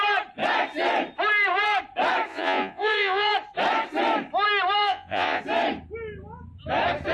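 Crowd of protesters chanting slogans in a steady, repeating rhythm, with a short break near the end before the chant picks up again.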